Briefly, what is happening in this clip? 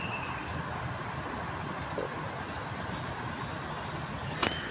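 Background ambience of calling insects: a steady high-pitched drone throughout.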